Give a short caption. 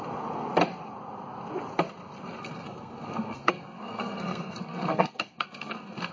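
Hard plastic wheels of a child's ride-on toy motorbike rolling over coarse tarmac: a steady grinding rolling noise broken by scattered clicks and knocks, growing louder and softer as it moves.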